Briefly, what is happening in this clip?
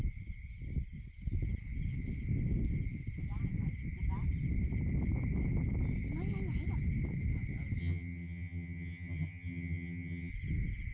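A steady, high-pitched chirring of night insects throughout, over low rustling and thudding of footsteps through wet grass and mud.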